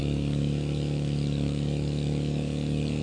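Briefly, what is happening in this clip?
Portable fire pump engine running hard at high revs.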